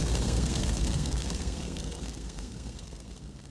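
Fire crackling with many small pops, fading out steadily to near silence.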